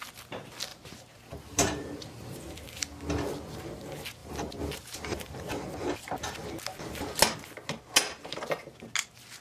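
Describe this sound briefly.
Wheel-type pipe cutter being turned around a steel fence-post pipe, the cutting wheel scraping and grinding in uneven strokes with sharp metal clicks as it cuts a short ring off the pipe.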